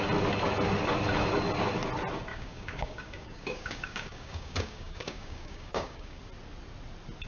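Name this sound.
washing machine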